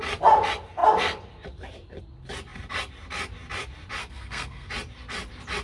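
Rottweiler giving three short barks in quick succession, then panting steadily at about two and a half breaths a second.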